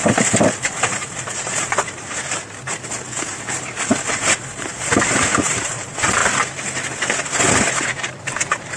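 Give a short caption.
Rustling and crumbling of soil with irregular knocks and taps, about seven sharper ones, as an aspidistra is worked out of its cramped pot and the old soil is shaken from its roots.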